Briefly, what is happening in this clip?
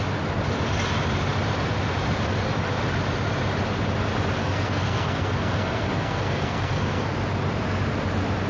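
Motor boat's engine running steadily as the boat travels, a constant low hum under an even rush of noise.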